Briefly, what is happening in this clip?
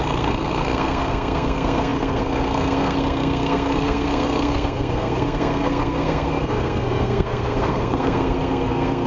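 Harley-Davidson Iron 883 Sportster's air-cooled V-twin running under way, heard from the rider's seat.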